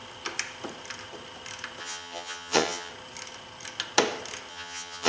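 Hand ratchet clicking in short runs as the bolt holding the intake camshaft position sensor is run down snug, with three louder clicks about three, four and five seconds in.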